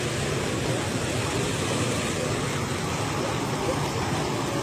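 A tall jet of water shooting up out of the ground and falling back onto the earth and splashing, a steady, unbroken rush of water.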